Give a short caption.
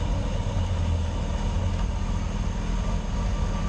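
Yamaha Fazer motorcycle engine under way: it runs steadily.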